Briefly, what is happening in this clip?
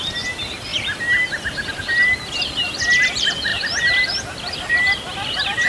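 Many birds chirping and calling at once.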